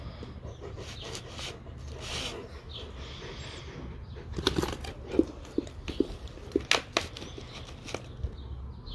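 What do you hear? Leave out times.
A dog chewing pieces of raw heart.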